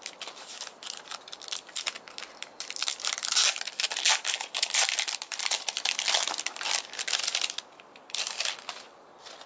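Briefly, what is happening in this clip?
Hands unpacking an album set: crinkling and rustling of plastic and paper packaging, with many quick handling noises.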